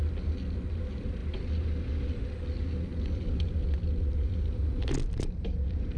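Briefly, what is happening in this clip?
Steady low rumble of wind buffeting the microphone while riding a bicycle, mixed with road noise.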